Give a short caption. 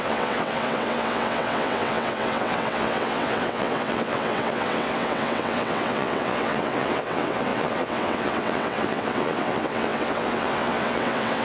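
Light propeller aircraft in flight: a steady engine and propeller drone with a constant hum and rushing air noise, unchanging throughout.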